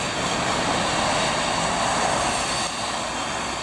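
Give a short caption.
Street traffic on a wet road: trucks and cars passing, heard as a steady rush of tyres and engines.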